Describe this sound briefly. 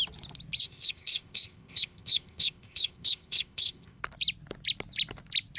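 Bar-winged prinia (ciblek) singing persistently.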